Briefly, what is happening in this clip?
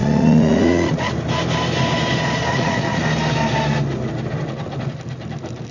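Classic Mini's A-series four-cylinder engine and road noise heard inside the cabin: a steady drone at motorway speed.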